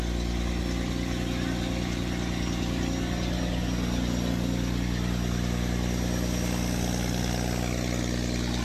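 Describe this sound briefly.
Engines of a three-engine barge running steadily on a test run.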